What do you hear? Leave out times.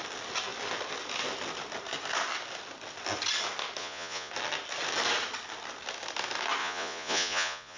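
Inflated latex twisting balloons squeaking and rubbing against each other in irregular bursts as they are pressed and tucked into place.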